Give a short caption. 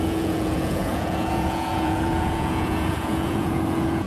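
Kubota crawler combine harvester running while harvesting rice, its diesel engine and threshing machinery making a steady, loud mechanical drone.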